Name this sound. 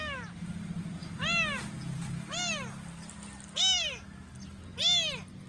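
kitten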